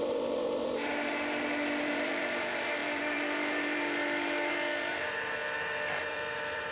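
Milling machine end mill cutting metal under power: a steady machining whine with several held tones as the cutter throws chips. The tone of the cut changes about a second in.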